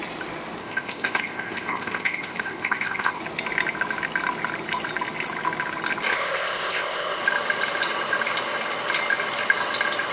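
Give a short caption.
Hot water poured in a thin stream from a gooseneck kettle onto coffee grounds in a Kalita Wave pour-over dripper, with a fine crackle of many small ticks.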